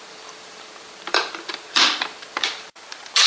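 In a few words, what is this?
electric motor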